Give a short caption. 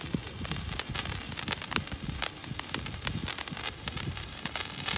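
Handheld spark-fountain firework burning, a continuous hiss of spraying sparks with crackling.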